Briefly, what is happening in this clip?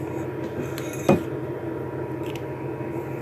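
Markers being handled on a table.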